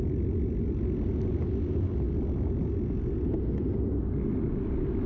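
Wind buffeting the microphone of a camera riding on a moving bicycle: a loud, steady low rumble with a few faint clicks.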